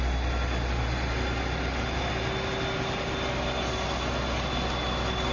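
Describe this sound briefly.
Concrete mixer truck's diesel engine running, its pitch rising and falling as it revs.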